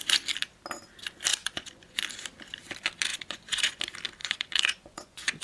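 Small metal rotary-tool bits and accessories clicking and rattling against their compartmented plastic case as they are picked out by hand: a run of many irregular small clicks.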